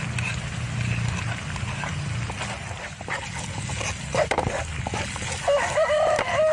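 Wooden spatula stirring and scraping sauce in a frying pan, with scattered clicks and knocks against the pan. A rooster crows near the end, its long last note falling away.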